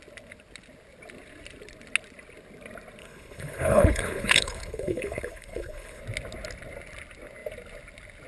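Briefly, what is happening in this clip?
Underwater sound picked up by a submerged GoPro: a muffled, steady water noise with many scattered short clicks and crackles.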